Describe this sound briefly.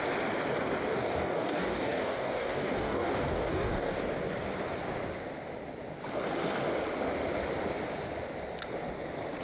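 Sea waves washing against a rocky shore, with wind buffeting the microphone. The noise shifts abruptly a few times.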